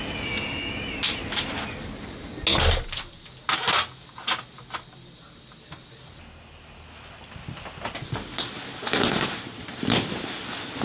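Front door and its lever handle: a short wavering squeak, handle and latch clicks, then the door shutting with a heavy thump about two and a half seconds in. Later, a quick run of clicks as coat snap buttons are pulled open.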